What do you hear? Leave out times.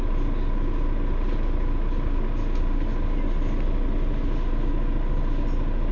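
Mercedes-Benz Citaro city bus standing at a stop with its engine idling: a steady low hum with a constant whine over it.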